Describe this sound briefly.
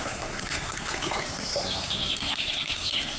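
Campfire crackling with many small sharp pops over the steady rush of a river.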